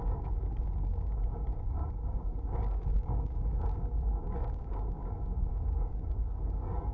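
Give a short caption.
Radio-controlled car running along pavement, heard from a camera mounted on the car: a steady motor and gear whine over heavy rumble, with scattered clicks and rattles from the chassis and wheels.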